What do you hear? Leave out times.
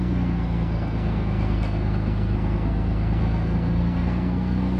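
M113 armoured personnel carrier's engine running loud and steady under load, its pitch falling away and climbing again several times as the throttle is eased off and reopened.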